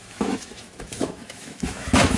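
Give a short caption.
Books being slid into a cardboard box and shuffled against each other and the box's sides: irregular scraping and rustling with soft knocks.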